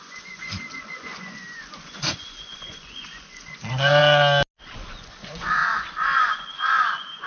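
Livestock calling: one long, loud call about four seconds in, which cuts off abruptly, then four short calls in quick succession near the end.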